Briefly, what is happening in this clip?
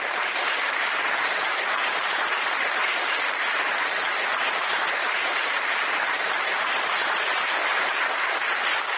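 Audience applauding steadily and without a break: many hands clapping together.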